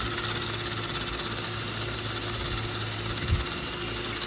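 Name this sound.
cordless drill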